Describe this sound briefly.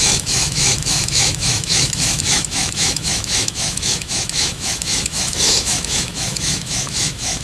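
Bow drill friction fire-lighting: a wooden spindle spun by a paracord bow grinds against a notched wooden hearth board, rasping in a quick, steady rhythm with every back-and-forth stroke. Smoke rising from the notch shows the spindle is grinding out hot dust to form an ember.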